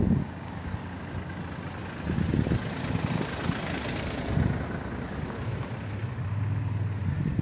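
Street traffic: a motor vehicle passing nearby, its tyre and engine noise swelling about midway and fading, with a low engine hum near the end.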